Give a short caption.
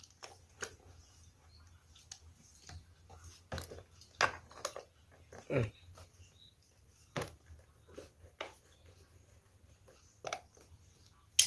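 Hands fitting a battery and its hold-down strap into a knapsack sprayer's plastic housing: scattered light clicks and knocks of plastic.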